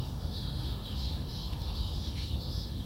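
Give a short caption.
Small birds chirping in quick, repeated short notes, over a steady low rumble.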